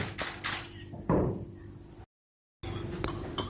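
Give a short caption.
A chef's knife chopping on a plastic cutting board.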